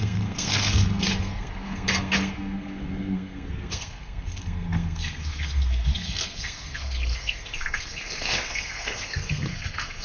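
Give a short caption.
Thin plastic bag crinkling and rustling in irregular crackles as a kitten paws and noses at it.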